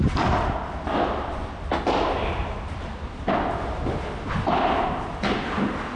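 Padel rally: the ball is struck back and forth with padel rackets and bounces, giving about six sharp pocks spaced roughly a second apart, each with a short echo.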